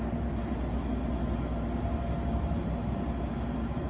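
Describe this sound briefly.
PVC roof tile extrusion line running: a steady machine drone with a constant hum and a few held tones.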